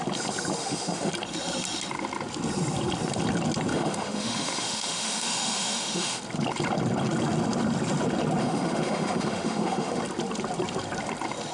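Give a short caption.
Scuba diver breathing through a regulator underwater.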